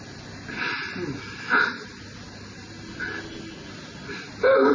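A man breathing heavily into a close microphone, two short breathy bursts over a steady hiss, then a brief vocal sound near the end. He is too overcome with emotion to speak.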